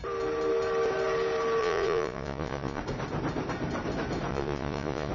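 Steam locomotive whistle blowing one chord of several tones for about two seconds, then a steady hiss and rumble of a steam train. Near the end this gives way to a rapid patter of short sharp sounds.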